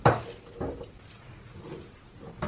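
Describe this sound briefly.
Kitchen knife slicing a leek on a cutting board.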